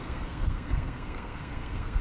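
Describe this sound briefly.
Wind buffeting the microphone in irregular low gusts, over a steady rushing hiss.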